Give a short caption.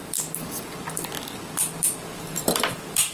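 Pliers cutting and prying spot-welded nickel tabs off cylindrical lithium-ion cells: irregular sharp clicks, snips and metal clinks.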